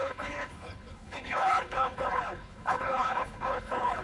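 A man speaking loudly through a handheld megaphone, his voice thin and tinny with almost no low end, in phrases with short pauses between them.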